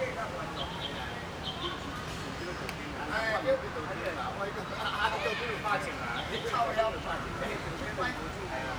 Zhongxiao Rd., Sanchong Dist., New Taipei City - in the Park
in the Park, Traffic Noise, Aircraft flying through
Rode NT4+Zoom H4n
New Taipei City, Taiwan, March 2012